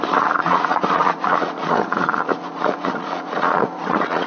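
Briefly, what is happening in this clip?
Cloth rag rubbing in quick, repeated strokes over a carved painted frame, wiping dark wax off the raised details.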